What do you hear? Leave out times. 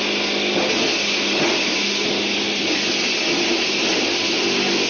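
Small electric corn sheller running steadily under load, ears of corn being fed through it: a constant motor hum under a dense rattling hiss of kernels and cobs passing through the machine.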